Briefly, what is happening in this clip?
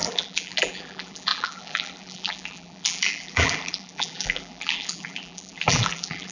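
Wooden spoon stirring a thick zucchini and tomato salsa in a stainless steel pot: irregular wet squelches and plops.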